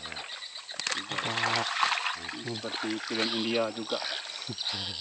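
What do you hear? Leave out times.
Men's voices talking and calling out in short bursts, with a steady high-pitched hum behind.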